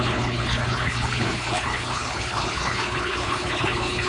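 Saltwater reef aquarium's running equipment: a steady low hum with faint water movement, from the circulating pumps and the water they move.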